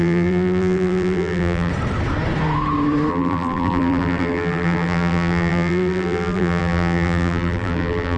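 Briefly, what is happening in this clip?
Rotax DD2 kart's 125 cc two-stroke engine heard onboard.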